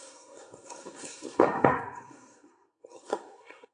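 Cardboard boxes being handled: the inner product box scraping and rubbing against the opened shipping carton as it is taken out, with a louder scrape about one and a half seconds in and a shorter one just after three seconds.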